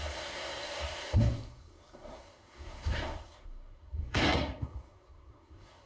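Kitchen tap running water into a stainless-steel pot, shut off about one and a half seconds in with a knock. Then a few metal knocks as the pot is lifted and handled, the loudest a clunk about four and a half seconds in as it is set down on the stove.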